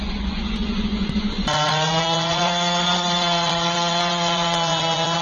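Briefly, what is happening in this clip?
Fire engines running on the road, a steady engine drone.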